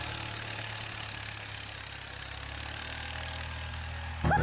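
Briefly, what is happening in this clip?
Side-by-side utility vehicle's engine running steadily while towing a snow tube.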